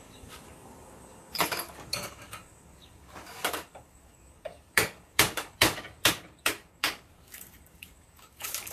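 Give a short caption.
About a dozen sharp hammer blows on a tool driven into an alternator's copper-wound core clamped in a steel bench vise. The blows come irregularly.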